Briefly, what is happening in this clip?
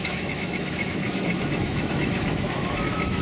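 Roller coaster train climbing its chain lift hill: a steady mechanical hum under a fast, even clicking as the chain and anti-rollback catches clack along the track.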